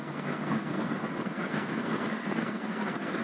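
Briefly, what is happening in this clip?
Ravon Nexia R3's 1.5-litre four-cylinder petrol engine under hard acceleration, heard from inside the cabin.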